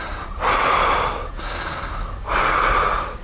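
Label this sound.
breathing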